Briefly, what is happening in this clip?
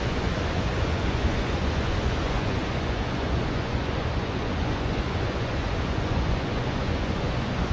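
Mill Falls waterfall rushing in a steady, unbroken roar of falling water.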